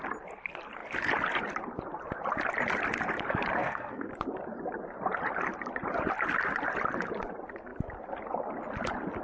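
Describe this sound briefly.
Air-driven aquarium sponge filter bubbling and gurgling.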